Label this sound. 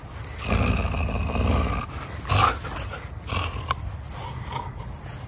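dog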